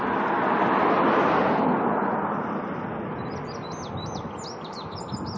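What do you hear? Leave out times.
A vehicle passing on the road.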